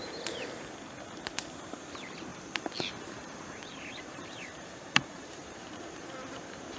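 Outdoor bush ambience: a steady high insect drone with a few short chirps, broken by scattered sharp clicks, the loudest about four and a half seconds in.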